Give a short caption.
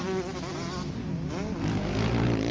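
Motocross dirt bike engines revving hard and backing off as the bikes race, their pitch rising and falling over and over. Several bikes are heard in turn, and the sound shifts abruptly a few times.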